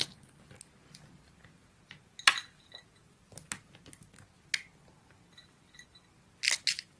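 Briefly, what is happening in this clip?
Scattered sharp clicks and taps of hands and utensils at work in a kitchen.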